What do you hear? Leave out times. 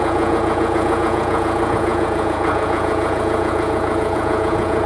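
Tractor's two-stroke pony starting engine running with a fast, buzzy rattle to turn over the diesel.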